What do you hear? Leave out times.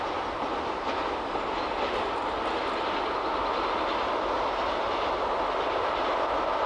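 Electric train approaching on the line: a steady rumble of wheels on rails that grows slowly louder, with a few faint wheel clicks over rail joints.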